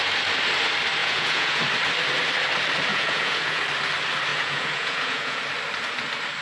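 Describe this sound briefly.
Hornby Railroad LNER P2 model locomotive and its rake of model coaches running on OO gauge track.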